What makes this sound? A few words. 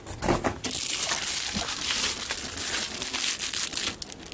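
plastic bag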